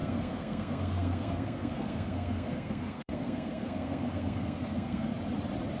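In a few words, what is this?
stream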